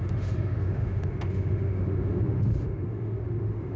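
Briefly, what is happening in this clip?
Car in motion heard from inside the cabin: a steady low rumble of engine and tyre road noise.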